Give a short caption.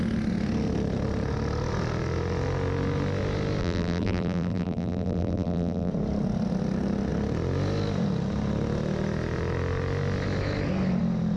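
Go-kart engine heard from onboard during a race, running hard.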